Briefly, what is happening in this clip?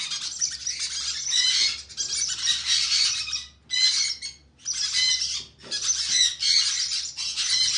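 Conure chicks giving harsh, rapid begging squawks while being hand fed: a near-continuous chatter broken by brief pauses.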